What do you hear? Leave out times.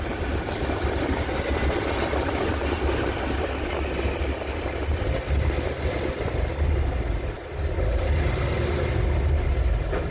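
Scania S730's V8 diesel engine idling: a low rumble heard from inside the cab.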